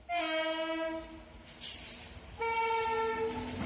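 WAP-7 electric locomotive sounding its air horn in two blasts of about a second each, the second louder. Near the end the noise of the train running past close on the track takes over.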